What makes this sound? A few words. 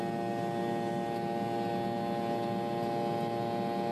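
jet engine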